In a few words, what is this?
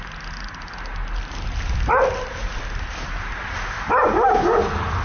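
dog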